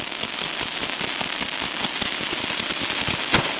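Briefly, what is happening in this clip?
Fireworks display.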